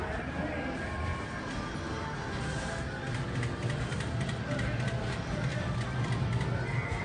297 Queen St, Auckland 1010, New Zealand
A common typical Auckland arcade in New Zealand bustling with the life of children on holiday.
28 September 2010, ~13:00